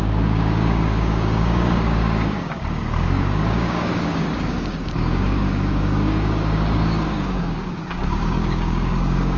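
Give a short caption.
JCB 3DX backhoe loader's diesel engine working hard under hydraulic load, its pitch rising and falling over and over as it digs into the gravel pile and lifts.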